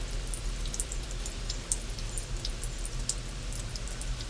Irrigation channel in Taegol Valley
...sounds from throughout this long narrow valley reach the mics placed in a concrete box irrigation channel...a coughing dog, rooster and wind through nearby fur trees...spacially interesting...